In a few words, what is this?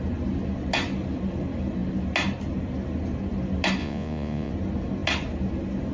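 metronome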